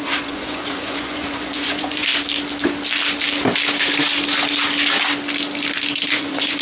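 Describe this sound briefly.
Orange Fanta foaming with Mentos spurts and splashes out of a shaken plastic soda bottle onto a table.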